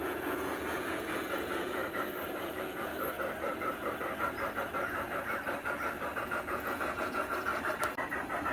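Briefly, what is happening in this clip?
Large-scale model steam locomotive running steadily along the track.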